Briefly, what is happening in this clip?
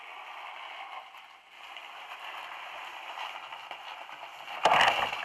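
A kayak and its deck gear scraping and rubbing against the underside of a low concrete bridge as it is hand-pulled through the gap.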